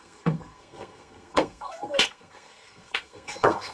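Several sharp, separate clacks of snooker balls knocking on the table, with a short snatch of voice about two seconds in.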